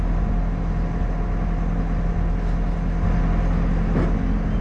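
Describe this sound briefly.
A heavy diesel engine runs steadily.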